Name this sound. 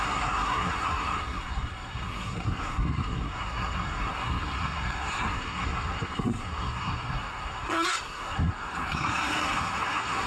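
truck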